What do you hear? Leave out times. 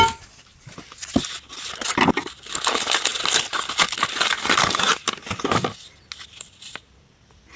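Gloved hands swapping the wheel on a bench grinder with the motor off: a string of irregular clicks and metal knocks mixed with rustling and scraping, with a few brief pauses.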